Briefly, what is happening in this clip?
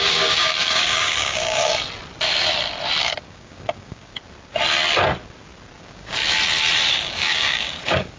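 Milwaukee M12 cordless ratchet driving bolts on a water pump housing.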